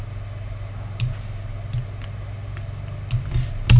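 A few scattered computer mouse clicks, the loudest near the end, over a steady low hum.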